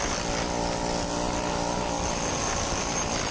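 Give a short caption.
Pneumatic chipping hammer hammering rapidly and continuously with its pointed chisel against steel weld seams, knocking slag and spatter off fresh fillet welds.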